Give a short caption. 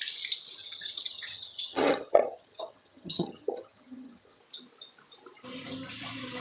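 Bakwan, Indonesian vegetable fritters, deep-frying in hot oil in a wok: a steady sizzle.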